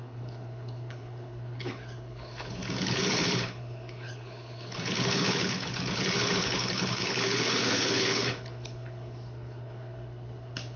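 Industrial twin-needle sewing machine stitching bias binding in two runs: a short burst about two and a half seconds in, then a longer run of about three and a half seconds from about four and a half seconds in. A steady low hum continues underneath.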